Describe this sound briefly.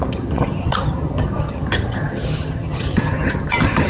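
Close-miked chewing and wet lip smacking as a person eats handfuls of rice mixed with aloo bori bharta, with many short mouth clicks throughout.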